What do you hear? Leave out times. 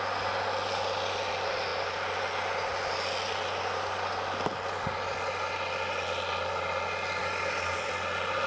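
Cat Challenger MT865C tracked tractor working under load as it pulls a Våderstad cultivator through dry stubble, with engine and tracks running steadily.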